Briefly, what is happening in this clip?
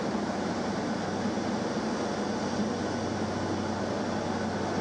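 Madrid Metro series 2000B train standing at an underground platform, its onboard equipment running with a steady hum and hiss that does not change.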